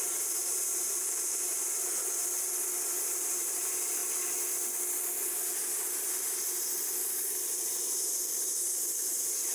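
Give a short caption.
Logosol B1651 band sawmill sawing lengthwise through an elm log: the motor and carbide band blade run steadily under load as the saw head travels along the cut.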